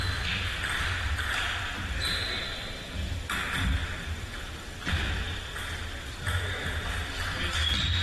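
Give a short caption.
Scattered sharp clicks of a table tennis ball off bats and the table and bouncing on a wooden floor, with low thuds in between.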